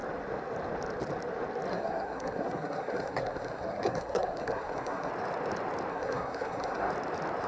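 Steady wind and road noise from a racing bicycle ridden at speed in a bunch, with three sharp clicks a little past the middle.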